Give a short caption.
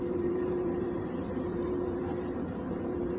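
Steady mechanical hum with a constant mid-pitched whine, from a building's ventilation fan behind a louvered wall vent.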